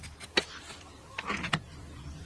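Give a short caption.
Screwdriver working a screw on the linkage of a Robin EC10 two-stroke engine.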